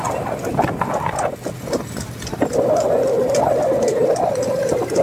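Bullock cart rolling along a paved lane, its wheels and frame rattling and knocking. About halfway through, a steady wavering tone sets in and continues.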